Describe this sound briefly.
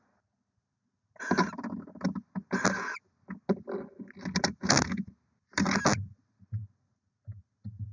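A pair of barn owls in a nest box.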